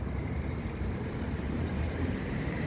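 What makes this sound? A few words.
road traffic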